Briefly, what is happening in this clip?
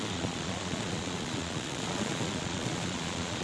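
Cold lahar flood from Semeru, a fast torrent of muddy water carrying sand and stones, rushing steadily and loudly.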